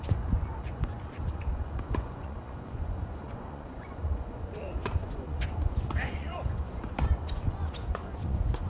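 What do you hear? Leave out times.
Tennis balls struck by racquets during a doubles point on a hard court.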